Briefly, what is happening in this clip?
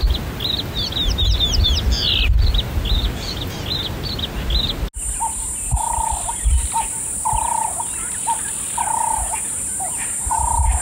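Bush ambience.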